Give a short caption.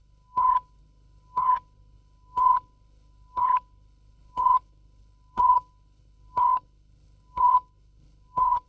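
Film countdown-leader beeps.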